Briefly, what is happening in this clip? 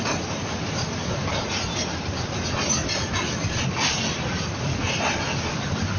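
Train running across a steel truss railway bridge, heard from alongside the carriage: a steady rumble of wheels on the rails with frequent irregular clacks and rattles.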